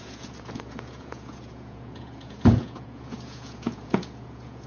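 Handling noise during unboxing: a single loud thump a little past the middle, then two sharper clicks about a second later, over a steady low hum.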